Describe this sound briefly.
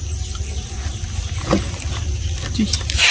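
Baby monkeys and a dog scuffling in play.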